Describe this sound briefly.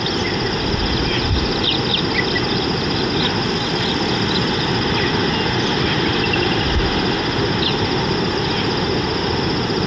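Outdoor bush ambience: scattered short bird chirps and calls over a steady high-pitched hum and a constant low rumble, with a few brief low thumps.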